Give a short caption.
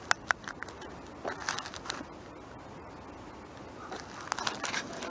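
Gloved hands working soil and a small glass bottle in a dig: scattered sharp clicks and crackles with short bouts of scraping.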